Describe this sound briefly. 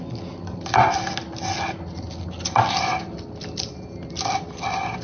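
Chef's knife chopping a green onion on a wooden cutting board.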